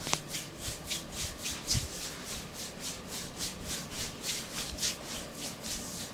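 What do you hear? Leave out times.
Hand rubbing and kneading bare skin during a deep hip and buttock massage: a fast, even rhythm of soft rubbing strokes, with a few dull low thumps.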